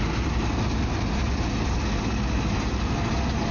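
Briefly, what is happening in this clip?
Mahindra combine harvester running on its newly fitted Mahindra Arjun Novo 655 DI diesel engine while it drives through the paddy cutting rice. It is a steady, unbroken engine drone with a constant whine from the machine above it.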